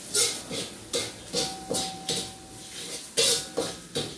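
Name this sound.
wok spatula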